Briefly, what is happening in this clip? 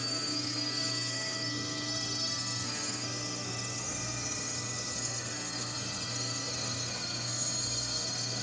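Small electric motors of a home-built coffee bean roaster running steadily: a whining hum with a faint regular pulse.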